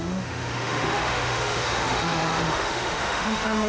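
Steady outdoor background noise that swells about half a second in, with faint voices of people talking here and there.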